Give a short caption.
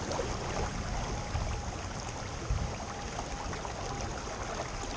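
Wind and water noise on open water.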